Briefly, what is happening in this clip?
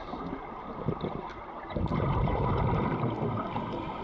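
Scuba diver breathing through a regulator underwater: a hiss on each inhale.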